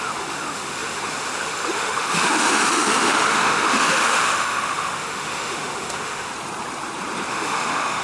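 Ocean waves washing on a shore, one surge swelling about two and a half seconds in and then easing off.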